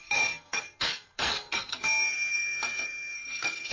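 Steel workpieces knocked together: a filter-drier end plate and a steel pin clink with several sharp knocks, then one strike about two seconds in sets the plate ringing like a bell for about two seconds.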